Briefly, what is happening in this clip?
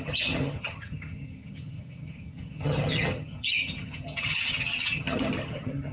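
Fantail pigeons cooing, with a few short rustles of wings and feathers.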